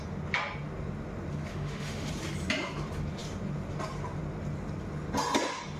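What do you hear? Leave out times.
A spoon clinking and knocking against a stainless-steel stockpot while a stew is stirred: a handful of separate knocks.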